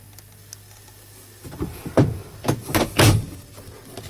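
Plastic overhead storage compartment lid in a Scania S truck cab being handled: a run of clicks and knocks from the lid and its latch, starting about one and a half seconds in. A faint steady hum comes before them.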